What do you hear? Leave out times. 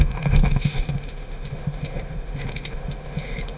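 Via ferrata climbing gear being handled: metal carabiners clinking and scraping along the steel safety cable and against rock, in irregular clicks and knocks.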